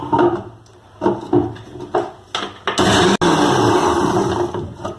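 Electric mixer grinder (mixie) with a steel jar grinding coriander, mint and green chilli into a paste. A few short bursts come first, then it runs steadily for about two seconds and winds down.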